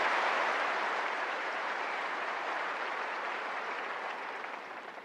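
Tennis crowd applauding after a point, the clapping loudest at first and dying away gradually over several seconds.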